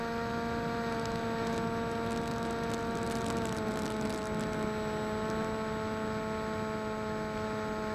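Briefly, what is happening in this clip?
The folding PopWing flying wing's electric motor and propeller whine steadily.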